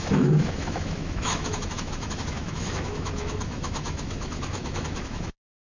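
A cat gives one short, low cry about half a second in while mating, over faint room hiss. The audio cuts out for a moment near the end.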